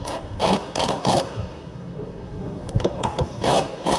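Cordless drill/driver driving a self-tapping screw into the vehicle's sheet-metal body in short trigger bursts: a quick run of bursts, a pause of about a second and a half, then several more.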